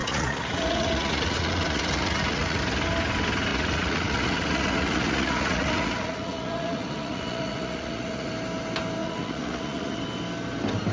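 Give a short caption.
Diesel engines of farm tractors and a JCB backhoe loader running.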